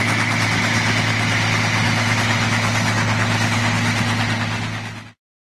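Fiat 180-90 tractor's diesel engine running steadily while pulling a cultivator through the field. It fades out and stops abruptly about four and a half seconds in.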